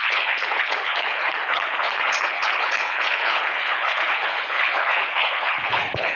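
Audience applauding: a dense, steady patter of many clapping hands that dies away near the end, with one brief sharper sound just before it fades.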